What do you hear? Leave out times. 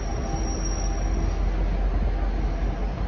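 V/Line locomotive-hauled passenger train at the platform: a steady low rumble of train noise.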